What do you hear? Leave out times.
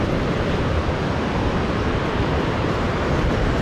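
Steady, even rush of flowing water, without gusts or breaks.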